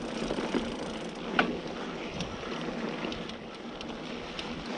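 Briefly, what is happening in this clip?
Wind buffeting the microphone of a chest-mounted action camera on a moving mountain bike, over tyres rolling on a dirt trail and scattered clicks and rattles from the bike.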